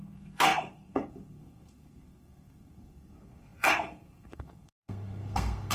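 Several sharp cracks at uneven gaps, the loudest about half a second in and just past the middle, each dying away quickly.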